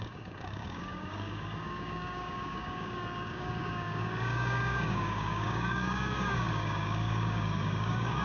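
Tractor engine running under load, its pitch wavering as it works, growing louder around the middle and falling away near the end.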